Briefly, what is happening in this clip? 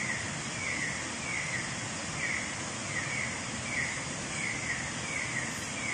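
Night jungle ambience.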